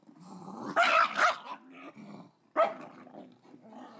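Pug growling and barking while guarding its chew bone from a reaching hand, in a loud outburst about a second in and a shorter sharp one near three seconds.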